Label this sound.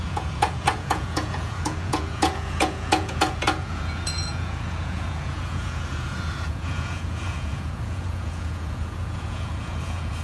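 hammer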